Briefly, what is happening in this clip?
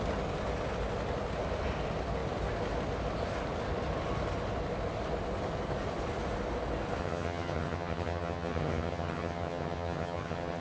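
Freight train of covered hopper cars rolling slowly past at close range: a steady rumble of steel wheels on the rails, with an occasional faint click from the wheels over the rail joints.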